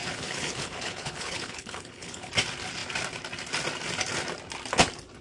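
Clear plastic bag of small toy parts crinkling as it is handled and turned over, with a sharp click about four and a half seconds in.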